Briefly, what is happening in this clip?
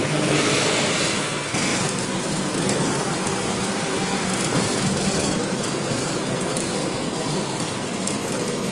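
Luxury coach bus driving at highway speed, heard from the driver's cabin: a steady mix of engine and road noise.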